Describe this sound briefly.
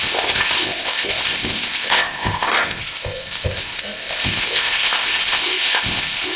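Sliced onion and peppers sizzling as they fry in hot coconut oil in a frying pan, with small clicks and scrapes as they are stirred.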